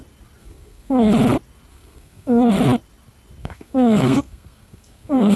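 Domestic cat snoring in its sleep, sped up to double speed: five short snores about one every second and a half, each falling in pitch.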